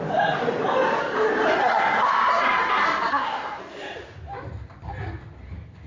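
Laughter from several people in an audience, which falls away sharply about four seconds in.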